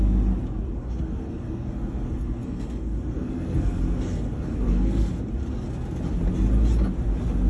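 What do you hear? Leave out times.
Four-wheel-drive engine running and revving up and down as the vehicle crawls over a rough dirt track.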